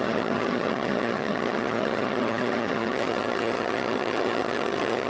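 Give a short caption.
Hobema paper kitchen towel printing and folding machine running.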